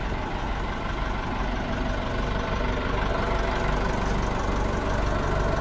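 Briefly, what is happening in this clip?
Engine of a 1978 Cat V60C forklift running steadily.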